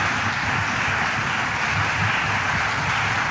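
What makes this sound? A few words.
applause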